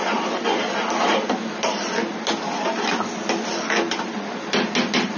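A metal spoon stirring chai boiling in an aluminium saucepan, scraping and clicking irregularly against the pan over a steady hiss.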